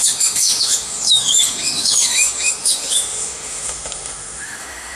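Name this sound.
birds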